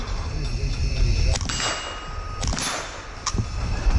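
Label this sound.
pistol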